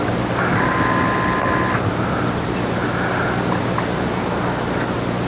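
Steady hiss and low hum of an old tape recording, with no distinct sound event; a faint two-note tone sounds for about a second, starting about half a second in.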